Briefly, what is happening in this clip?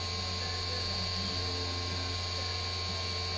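CNC milling machine spindle running steadily as a small ball end mill contours the inside of a billet engine case under flood coolant: a constant high whine over a low hum and a hiss of cutting noise.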